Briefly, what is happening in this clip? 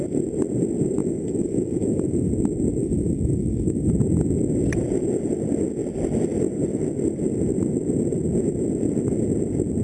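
Wind rushing over a helmet camera's microphone together with the rumble of mountain bike tyres on a rough dirt trail during a fast downhill descent.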